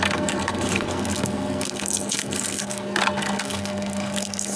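Plastic ink cartridges being pushed into the slots of an Epson C4000e colour label printer: a series of irregular plastic clicks, knocks and crackles as the cartridges are handled and seated, over a faint steady hum.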